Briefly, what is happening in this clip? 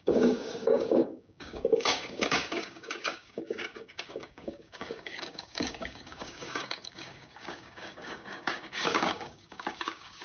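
Plastic wrap crinkling and cardboard watch-box packaging being handled, with irregular crackles and light knocks.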